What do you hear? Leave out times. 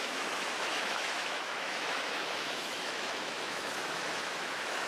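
Water rushing and splashing along the hull of a sailing yacht under way, with wind on the microphone; the wash swells and eases unevenly.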